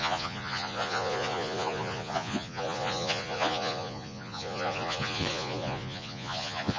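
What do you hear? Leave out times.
Shallow pond water sloshing and trickling as a fine-mesh drag net is pulled and lifted through it by people wading, with water running off the mesh and irregular small splashes.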